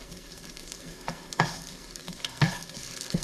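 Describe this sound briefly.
Food frying in hot oil in a pan with a steady sizzle.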